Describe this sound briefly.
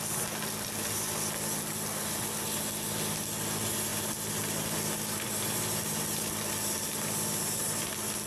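Warthog hydrojetting nozzle blasting water at about 4,000 PSI through a 4-inch acrylic pipe packed with debris, making a steady hiss as it cuts through the blockage and scours the pipe walls. A steady low hum from the jetting machine runs underneath.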